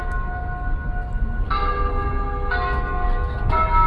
Wai Tan, Huangpu District - walk
Many tourists coming and going, The Bund (Wai Tan), Ship in the river, Binaural recording, Zoom H6+ Soundman OKM II
25 November 2013, 14:00